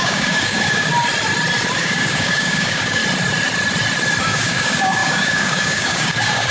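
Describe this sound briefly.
Steady machine noise with a low rumble and a constant high-pitched whine, holding even without any distinct knock or event.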